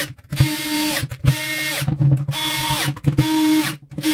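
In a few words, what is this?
electric screwdriver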